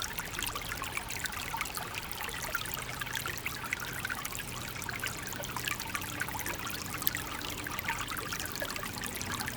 Recording of a very small stream inside the woods. This rivulet has no name, as it's so small ! But there's an impressive basin, probably because of the agricultural runoff.
Chaumont-Gistoux, Belgium, 15 August 2016